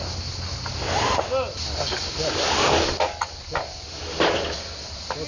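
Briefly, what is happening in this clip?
People's voices calling out in short shouts that rise and fall in pitch, over a steady high insect chirring.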